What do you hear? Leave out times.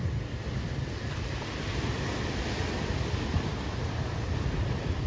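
Wind buffeting the microphone over the wash of surf on a beach.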